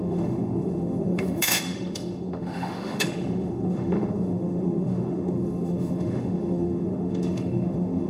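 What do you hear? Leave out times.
Eating by hand from a plate of rice and fried chicken: scattered small clicks and rubs of fingers, food and plate, over a steady low hum.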